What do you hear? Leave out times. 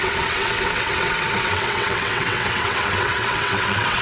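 A 6-inch cordless 21-volt mini electric chainsaw cutting through a 2x4: a steady motor whine with the chain tearing through the wood.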